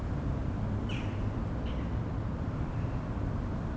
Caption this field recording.
Ambience 7 o'clock. Sorry for the wind.